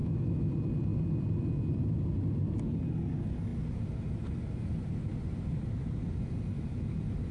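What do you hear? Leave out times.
Steady low rumble of jet engines and airflow heard inside a Boeing 777's cabin on final approach.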